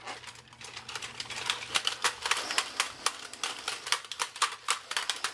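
Plastic Iron Man vs Hulk fighting toy (Battle Masters Superhero Slam) being played: rapid, irregular clicking and clacking of its plastic controls and figures, several clicks a second.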